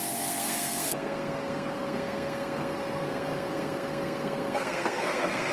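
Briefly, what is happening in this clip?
An oxy-fuel cutting torch hissing as it cuts steel.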